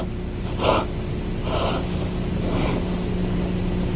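A woman gasping in pain: four short, breathy gasps about a second apart, growing weaker, over a steady low hum.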